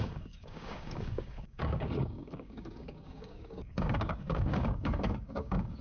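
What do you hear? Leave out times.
Clunks, knocks and rustling as gear and a floor mat are handled in an inflatable raft.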